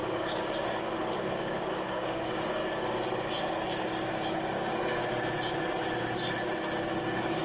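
Ryobi benchtop band saw running free with no wood in the blade, a steady motor and blade noise with a thin high-pitched whine over it. This is a second test start after the blade was reset, and the saw is now running as it should.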